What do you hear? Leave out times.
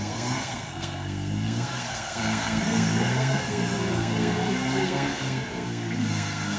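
Classic Mini engines revving up and down repeatedly as the cars are driven around a display course.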